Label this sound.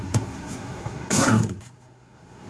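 air tool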